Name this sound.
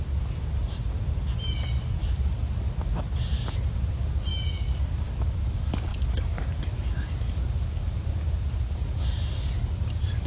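insect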